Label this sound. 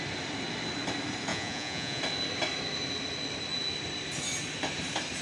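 train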